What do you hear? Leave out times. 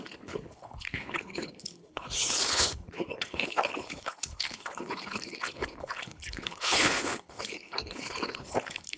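Close-miked slurping and chewing of black-bean-sauce instant noodles (jjajang ramyeon). Wet chewing clicks run throughout, with several louder slurps spread through.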